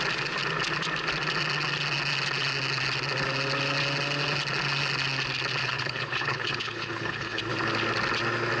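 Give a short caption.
Motorcycle engine running at road speed under heavy wind and road noise, its pitch climbing several times.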